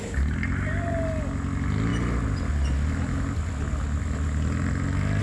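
Off-road 4x4's engine running under load, its pitch rising as it revs up about two seconds in, with a sudden low thump about half a second in.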